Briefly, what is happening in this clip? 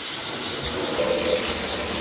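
Trix HO-scale 040D model steam locomotive and its wagons running on the layout's track.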